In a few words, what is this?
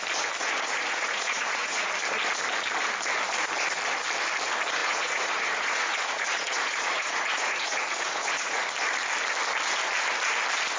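applause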